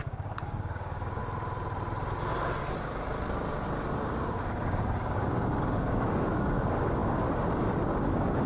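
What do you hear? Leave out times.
A vehicle's engine running as it drives along a rough road.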